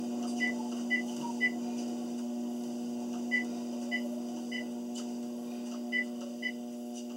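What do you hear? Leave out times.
A treadmill motor running with a steady hum while the console gives short high beeps in little groups as its buttons are pressed.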